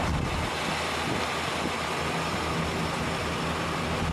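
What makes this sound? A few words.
car engine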